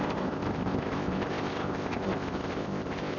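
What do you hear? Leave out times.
Steady road and wind noise of a car driving at speed, heard from inside the car.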